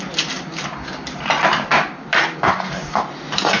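Small boxed packaging being handled on a desktop: a string of light clicks, taps and rustles, with a few sharper clicks past the middle.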